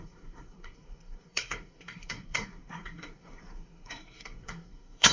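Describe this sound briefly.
Small clicks and scrapes of push-on spade connectors being worked off and onto the metal lugs of an x-ray unit's power switch.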